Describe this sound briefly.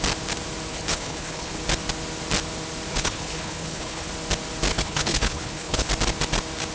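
Steady hiss and hum of blank videotape playing back after the recording has ended.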